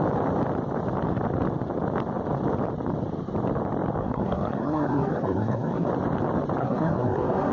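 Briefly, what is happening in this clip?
Steady wind rush on the microphone of a moving motorcycle, with engine and road noise underneath.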